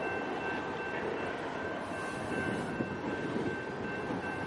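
A diesel freight train's horn cuts off right at the start, leaving the steady rumble and wheel noise of the train coming on in the distance, with a faint thin high tone held through it.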